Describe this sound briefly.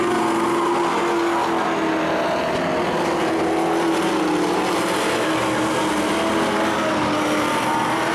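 A pack of Late Model Stock race cars' V8 engines running hard around a short oval. Several engine notes overlap and rise and fall in pitch again and again as the cars accelerate down the straights and lift for the turns.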